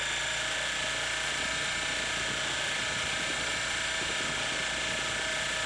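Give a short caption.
Radio-controlled helicopter's motor and rotor running steadily in flight, heard close up from a camera carried on the helicopter. A steady whine of several fixed tones sits over the rotor noise.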